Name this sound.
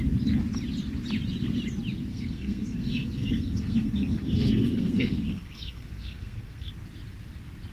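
birds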